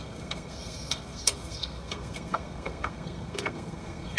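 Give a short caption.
Ratchet wrench tightening a starter mounting bolt, clicking in scattered single ticks at an uneven pace.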